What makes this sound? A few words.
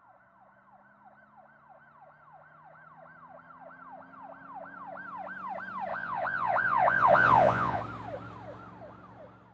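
siren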